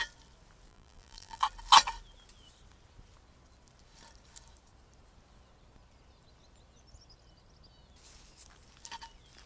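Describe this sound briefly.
Stainless steel knife and fork cutting chicken breast in a cast-iron pan.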